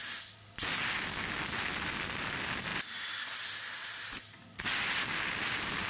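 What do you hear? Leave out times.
CNC plasma cutting torch cutting round holes in steel plate.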